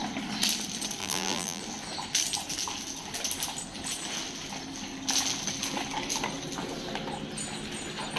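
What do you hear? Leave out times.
Dogs moving about and eating on a hard tiled floor, with dry dog treats tossed onto the tiles: scattered small clicks and taps over a steady hiss and an on-and-off low hum.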